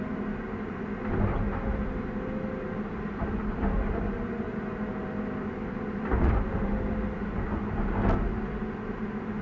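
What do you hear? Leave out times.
Hydraulic excavator's diesel engine running steadily under digging load, heard from inside the cab, with short wavering whines from the hydraulics as the boom and bucket move. A few sharp knocks stand out.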